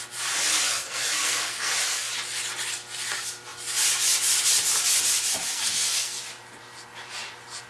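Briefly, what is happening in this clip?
A hand-held rag rubbing over the painted, stencilled wood of a chair's crest rail in quick back-and-forth strokes, working off a clouded old finish.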